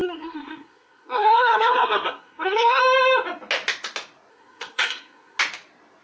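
A person's wordless, high-pitched cries of delight at the taste of the food: three long held calls. These are followed by a quick run of hand claps and two more single sharp claps.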